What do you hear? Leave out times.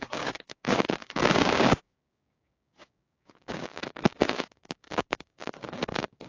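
Scratching and crackling from fingers rubbing a wired earphone's inline microphone.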